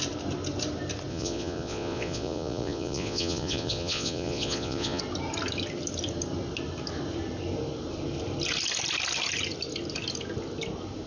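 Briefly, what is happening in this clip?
Wet, water-soaked vermicelli being scooped out of a dish of water by hand and dropped into a couscoussier steamer basket, water dripping and splashing back into the dish.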